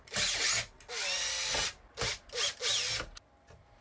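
Cordless drill-driver spinning in several short bursts, its whine rising in pitch as each one spins up, with one longer steady run: backing out the screws that hold a speaker driver in its plastic enclosure.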